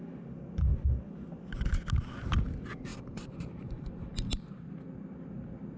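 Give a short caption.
Glock 27 pistol being handled: a scattered series of sharp clicks and clacks.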